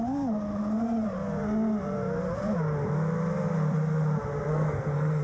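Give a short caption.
FPV quadcopter's electric motors and propellers buzzing, the pitch rising and falling again and again as the throttle changes, heard from on board the drone.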